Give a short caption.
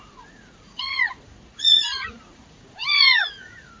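Kitten meowing over and over.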